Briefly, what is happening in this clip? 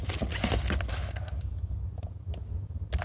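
Handling noise.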